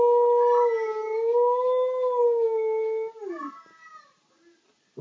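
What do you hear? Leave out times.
An Australian Shepherd–Bluetick Coonhound mix dog howling: two long hound howls with a short pause between them.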